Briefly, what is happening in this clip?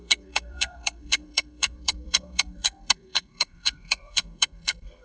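Countdown timer ticking.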